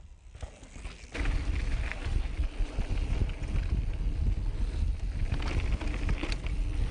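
Mountain bike being ridden: tyres rolling and rattling over the trail with wind buffeting the camera microphone, quieter at first and much louder from about a second in.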